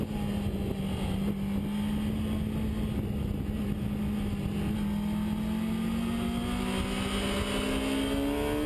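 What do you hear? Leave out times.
Yamaha YZF-R6's inline-four engine at high revs, its note falling and rising as the bike brakes and accelerates through corners, under a heavy rush of wind.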